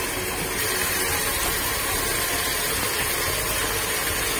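Fried onions and a freshly added ginger-garlic-mint-coriander paste sizzling steadily in hot oil in a metal pot.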